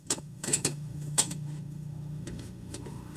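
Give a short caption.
Sharp, irregular metal clicks and knocks as a welded steel tap-lock box is worked by hand around the pipe, its tight-fitting hinge halves knocking together, about a dozen clicks in all. A low steady hum runs underneath.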